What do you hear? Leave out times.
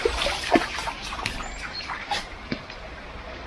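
Woodland stream ambience: water trickling faintly under short, high bird chirps.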